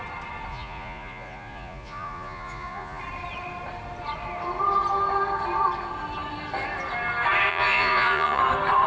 睿友學校, Jinsha Township - Small Square
Small village, Election propaganda vehicles, Dogs barking, Chicken sounds
Zoom H2n MS +XY